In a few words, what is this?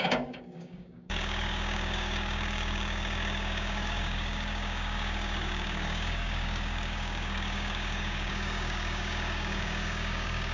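tractor engine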